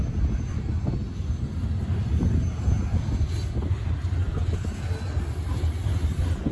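Covered hopper cars of a freight train rolling past close by: a steady low rumble of steel wheels on rail with irregular clicking and clatter.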